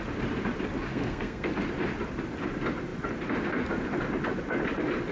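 A train running out of view: a steady low rumble with irregular clicks and clatters of wheels on the rails.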